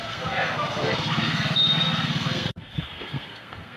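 A motorcycle engine running as the bike rides off, with voices behind it. About three-quarters of the way in, the sound cuts off abruptly to something much quieter.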